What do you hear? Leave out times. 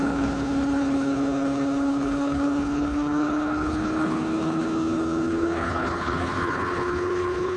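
Yamaha R6 inline-four engine pulling hard under full throttle, its pitch climbing steadily out of a corner.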